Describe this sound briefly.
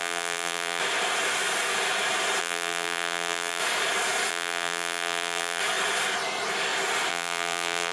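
Hand-held gas torch burning with a steady hiss as its flame fire-polishes a glass bottle.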